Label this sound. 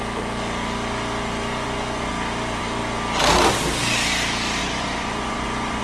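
machinery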